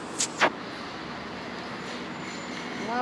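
Steady city street noise, with two sharp clicks just before half a second in and, near the end, a held pitched sound lasting under a second.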